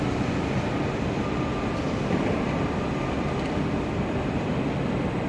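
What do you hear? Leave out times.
Steady low rumble of trains in a station.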